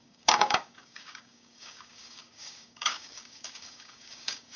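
Cardboard candy boxes handled and set down on a wooden tabletop: a loud clatter of knocks about half a second in, then lighter knocks and handling rustle around three and four and a half seconds.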